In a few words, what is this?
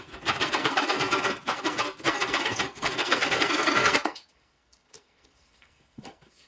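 belt sander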